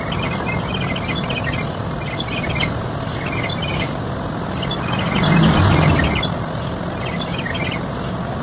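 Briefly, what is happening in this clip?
Outdoor ambience.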